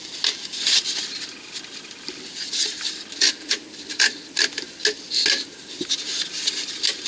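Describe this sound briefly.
Irregular sharp clicks and rubbing from plastic clips and a plastic cover being handled and pressed into place by gloved hands on a car's front suspension.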